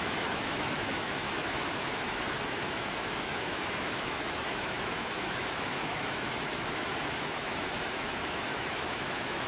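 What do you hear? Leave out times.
Water pouring over a concrete lake spillway and rushing through the channel below: a steady rush of falling water.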